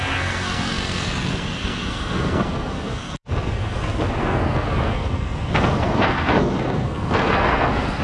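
Motorcycle engine running steadily while riding, mixed with wind noise on the microphone. The sound cuts out for an instant about three and a half seconds in, then carries on the same.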